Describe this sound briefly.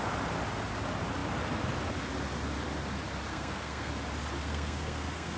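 Vehicle and street noise on a snowy road.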